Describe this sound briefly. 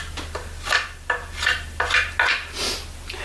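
A customized Becker BK11 knife shaving a debarked branch, thought to be cherry, as a walking stick is whittled to shape.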